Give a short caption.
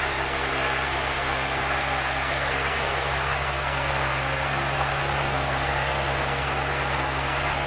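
2009 Honda CBR600RR's 599 cc inline-four engine idling steadily, without revving.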